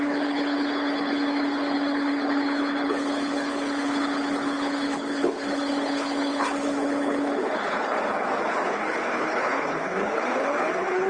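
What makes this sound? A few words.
bus engine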